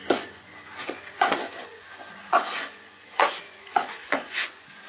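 Hands kneading and pressing wet flour dough in a stainless steel mixing bowl: a series of irregular knocks and dull thuds, roughly one to two a second, as the dough is worked against the bowl.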